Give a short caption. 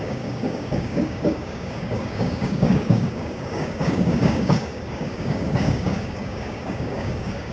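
Train running on rails, heard from inside a passenger coach through an open barred window: a continuous running noise with the wheels clattering irregularly over the rail joints, louder in stretches.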